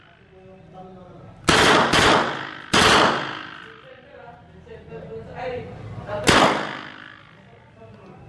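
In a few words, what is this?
submachine gun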